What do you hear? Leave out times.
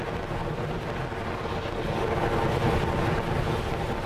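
Falcon 9 first stage's nine Merlin 1D engines during ascent.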